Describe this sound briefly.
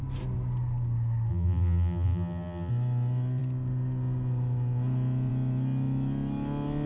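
Small hatchback's engine heard from inside the cabin while lapping a track. It runs steadily.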